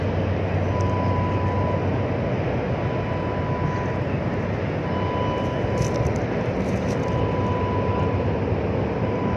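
Steady outdoor background rumble of distant machinery and traffic. A thin high tone comes and goes over it every second or so.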